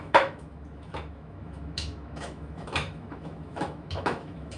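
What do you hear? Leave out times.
A mug and toiletry bottles knocking and clattering as they are picked up and set down on a bathroom sink counter while it is wiped with a cloth: about ten separate knocks.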